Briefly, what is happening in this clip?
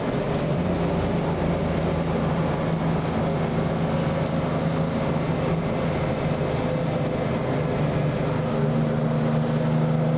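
GM Classic city bus heard from inside its passenger cabin while under way: a steady diesel engine drone with a higher whine that slowly rises and falls.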